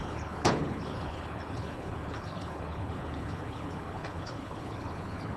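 Steady outdoor background noise with a low rumble, broken by a single sharp bang about half a second in.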